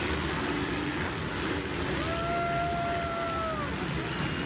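Many motocross dirt bikes racing, their engines running together in a dense, loud din. One held engine-like note stands out for about two seconds in the middle.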